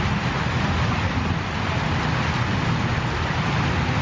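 Heavy rain falling steadily, a dense even hiss with a low rumble underneath.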